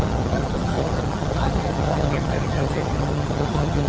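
Indistinct chatter of many voices at a busy event, over a steady low rumble.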